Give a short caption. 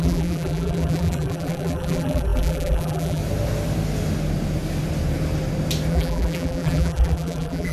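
Scania K230UB city bus heard from inside the passenger cabin: its five-cylinder diesel engine runs with a steady low hum as the bus drives, over scattered fittings rattling.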